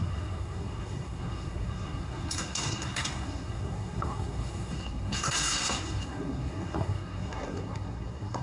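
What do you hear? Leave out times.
Metal ladle clinking and scraping against the side of a stainless-steel wok while stirring prawns in boiling broth.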